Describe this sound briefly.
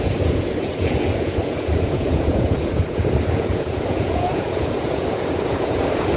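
Rough sea surf breaking and washing in over rocks in steady surges, with wind buffeting the microphone.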